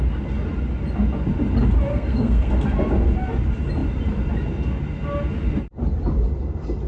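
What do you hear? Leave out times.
Passenger train running along the track, heard from inside the carriage: a continuous rumble of wheels on rails.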